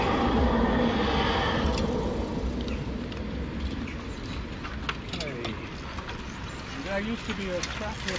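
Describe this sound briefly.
A CAF Urbos electric tram passing close by on its rails, with a low rumble and a steady electric whine.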